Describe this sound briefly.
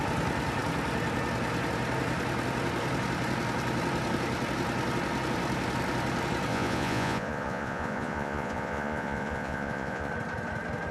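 Diesel engine of a mobile rice mill running steadily, driving the rice huller and polisher, with a fast even beat under a whirring hiss of machinery.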